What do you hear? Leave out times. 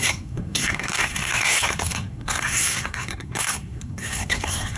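Sheets of paper rustling and crinkling as they are folded, creased flat and slid about on a wooden tabletop by hand, in short irregular bursts.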